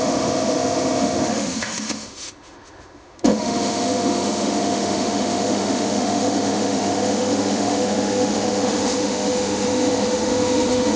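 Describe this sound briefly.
A benchtop metal lathe with a 750 W motor runs steadily, its motor and gearing giving a constant whine over a hiss.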